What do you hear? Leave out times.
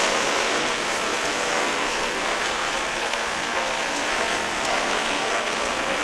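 Loud, steady rush of storm rain and floodwater during a nor'easter coastal flood.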